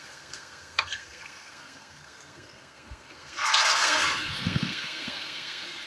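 Batter-coated potato pakora lowered into hot oil in a deep frying pan: the faint steady sizzle of frying jumps to a loud sizzle about three and a half seconds in, then fades slowly, with a few soft knocks just after it starts.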